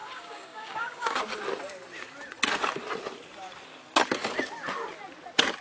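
A plasterer's trowel working wet mortar for a rough-cast wall finish: four sharp strokes, about a second and a half apart. Faint voices behind.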